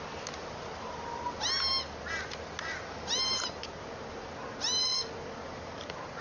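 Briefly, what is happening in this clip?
Juvenile Australian magpie calling: a scattered run of short chirps and whistled notes.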